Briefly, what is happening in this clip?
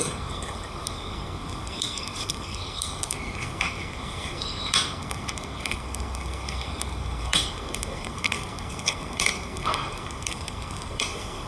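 Weeding cut red glitter vinyl with a hook tool: scattered sharp clicks and ticks as the tool picks and lifts the vinyl.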